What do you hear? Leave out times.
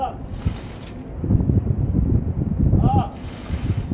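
Hoist pulley squeaking in two short chirps as a Rolling Airframe Missile round is lowered on its chain hoist into the launcher, with two brief bursts of hiss.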